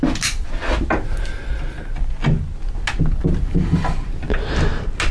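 Scattered clicks and knocks from hands handling a wooden chair on a workbench, with some brief rubbing between them.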